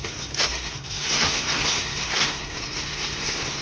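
Clear plastic packaging rustling and crinkling in short irregular crackles as a face visor is unwrapped by hand.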